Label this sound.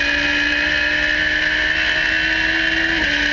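race car engine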